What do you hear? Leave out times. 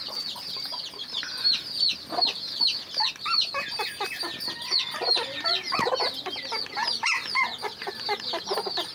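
Young Labrador puppies squeaking and whining in a constant stream of quick, high-pitched cries.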